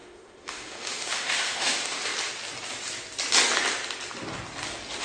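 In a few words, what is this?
candy wrapper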